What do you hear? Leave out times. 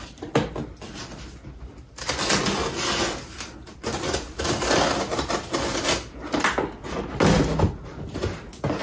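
Packing tape being pulled off a cardboard box and the box's flaps opened: crackling tape and rustling, scraping cardboard, with a few sharp knocks.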